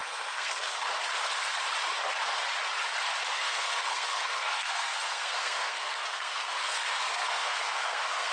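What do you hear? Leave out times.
Muddy water sloshing and splashing as African bush elephants roll and wallow in a waterhole, a steady wash with several short, sharp splashes standing out.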